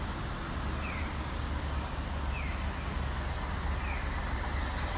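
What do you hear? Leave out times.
City and coach buses driving past at close range, their diesel engines rumbling low and heaviest as each one passes.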